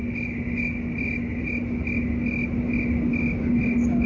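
Cricket chirping in an even rhythm, about two chirps a second, over a steady low hum.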